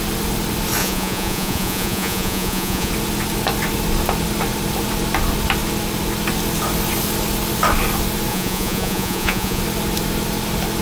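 Eggs sizzling in a frying pan over a steady hum, with a few short light clicks of a utensil scattered through.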